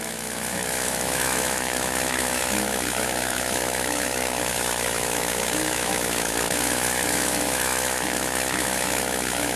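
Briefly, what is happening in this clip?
Engine and propeller of a Zodiac 601XL ultralight running at high power through the takeoff run and climb-out. The engine is a ULPower UL260i four-cylinder.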